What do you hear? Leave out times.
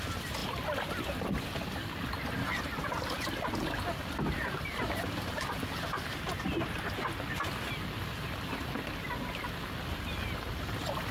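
Chickens clucking in short calls, with scattered sharp knocks and scrapes against wooden boards over a steady background hiss.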